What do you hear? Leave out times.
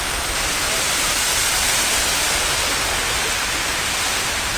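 Castle Geyser erupting in its water phase.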